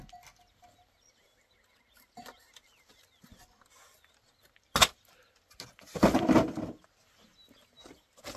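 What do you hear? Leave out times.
Scattered knocks and thuds of concrete blocks and wooden pallets being shifted, the loudest sounds.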